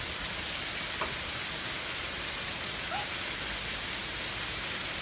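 Steady heavy rain, with water spilling from an overflowing gutter and splashing onto the concrete.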